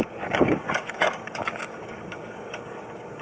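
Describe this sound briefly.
Sewer inspection camera's push cable and reel being fed slowly down a drain vent, making irregular clicking and rattling.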